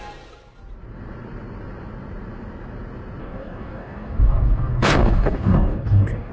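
Car collision heard from the dashcam inside the car: steady road noise, then a heavy low rumble and a sharp bang of impact about five seconds in as the car hits an SUV, followed by smaller knocks and rattles.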